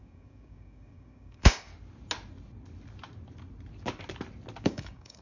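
An airsoft pistol fires a single sharp shot about one and a half seconds in, followed by a few lighter clicks and knocks.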